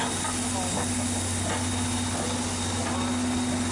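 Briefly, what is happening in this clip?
C11 tank steam locomotive pulling out of a station with its train.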